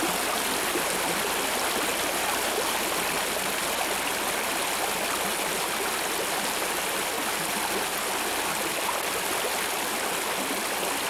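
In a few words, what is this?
river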